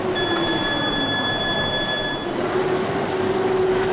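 Car assembly line machinery running: a steady mechanical hum and whine of conveyors, with a high steady tone held for about two seconds shortly after the start.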